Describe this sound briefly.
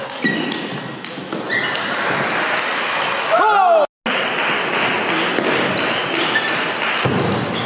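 Table tennis rallies: the ball clicking off rackets and the table in quick exchanges, over a steady murmur of voices in the hall.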